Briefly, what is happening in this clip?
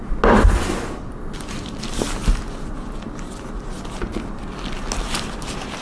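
Brief silence.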